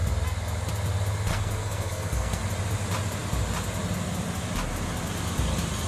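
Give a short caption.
Heavy diesel trucks running as they drive past.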